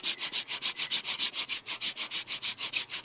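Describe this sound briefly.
Hand-drill friction fire.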